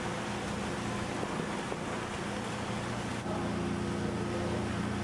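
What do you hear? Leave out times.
Rotating-drum oyster washer running: heavy water sprays pour over oysters tumbling in a turning mesh drum, making a loud, steady rush of water.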